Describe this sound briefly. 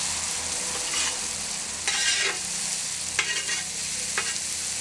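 Chopped tomatoes, onions and green chillies sizzling in oil in a wide iron pan while they cook down. A metal spatula stirs them, scraping and clicking against the pan now and then.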